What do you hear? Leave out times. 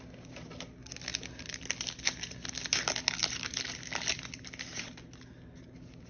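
Foil wrapper of a football trading-card pack crinkling as it is torn open by hand.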